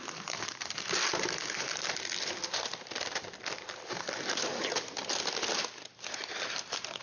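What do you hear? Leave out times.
Masking tape and masking paper being peeled off a freshly painted frame.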